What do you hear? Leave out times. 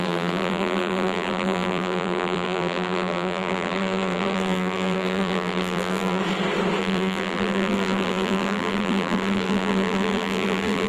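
A pack of pure stock race cars running laps together, their engines a loud, steady drone that wavers slightly in pitch as the cars work around the oval.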